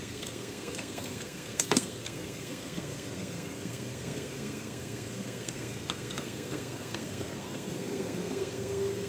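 Small metal clinks and ticks from a screwdriver and screws working in an office chair's steel seat mechanism, the loudest a sharp double clink about one and a half seconds in, with a few fainter ticks later, over steady background noise.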